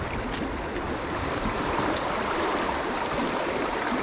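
Shallow creek water rushing steadily over riffles and rocks.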